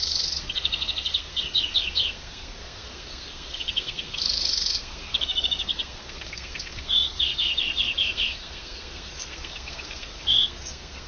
Aukštadvario seniūnija, Litauen - Lithuania, farm house, countryside in the mornig
Behind the barn in the morning time on a mellow warm summer day. the sounds of morning birds, cicades and in the distance a dog from a nearby farm house.
international sound ambiences - topographic field recordings and social ambiences
July 2015